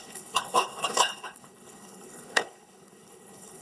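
Light knocks and clatter of products being handled on a tabletop as the toothpaste tube is put aside and the plastic vitamin bottle picked up: a few knocks in the first second or so, then a single sharp click about two and a half seconds in.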